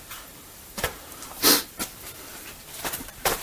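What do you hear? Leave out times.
Footsteps crunching and scuffing unevenly over the rough stony floor of a mine passage, with clothing and rucksack rustling.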